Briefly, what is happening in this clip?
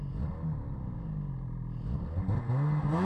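Snowmobile engines. One revs up and down in uneven surges while a sled is worked out of deep snow.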